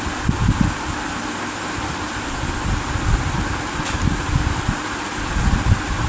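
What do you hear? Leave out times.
Moving air buffeting the microphone: an uneven, gusting low rumble over a faint steady hum.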